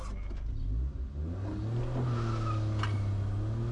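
Chrysler K-car's engine revving up: its pitch rises about a second in and then holds higher and steady as the car accelerates.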